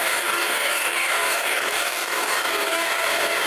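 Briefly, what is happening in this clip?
DeWalt DCCS677 60V brushless battery chainsaw with a 20-inch bar cutting through a log: a steady electric motor whine with chain and wood noise, its pitch dipping briefly under pressure but never stalling. Its single-speed trigger keeps the motor at one speed.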